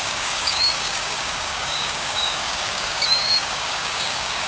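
Nature ambience of steady rain-like hiss, with a few short, high bird chirps scattered through it.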